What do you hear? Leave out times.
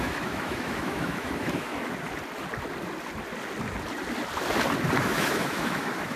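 Sea surf washing onto a beach.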